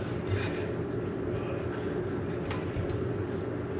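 Hands pressing a fish fillet into dry breadcrumbs on a plate, a few faint scratchy rustles over a steady low room hum.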